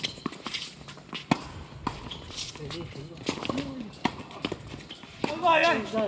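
Tennis balls being struck and bouncing on a hard court: a string of sharp, irregular knocks, the strongest about one and a half seconds in. Players' voices call out faintly midway and loudly near the end.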